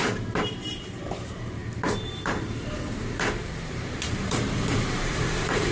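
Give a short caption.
Two heavy cleavers chopping goat meat and bone on a wooden log chopping block.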